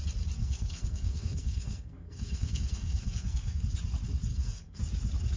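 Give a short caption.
Small deba kitchen knife blade stroked rapidly back and forth on a wet whetstone.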